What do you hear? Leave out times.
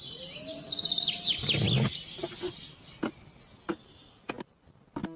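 Birds chirping.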